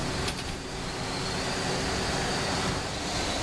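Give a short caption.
Steady running noise of a moving vehicle heard from inside it.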